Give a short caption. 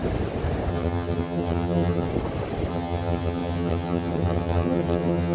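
Ocean surf breaking and its foamy wash running up a sand beach: a steady rushing that swells and eases a few times. Underneath is a low rumble of wind on the microphone.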